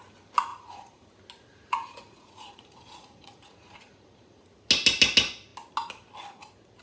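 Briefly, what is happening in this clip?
A spoon scraping tomato paste out of a small metal can, with light metal-on-metal clinks and short rings.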